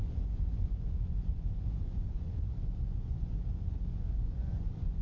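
Motorboat engine running steadily with a low, even rumble.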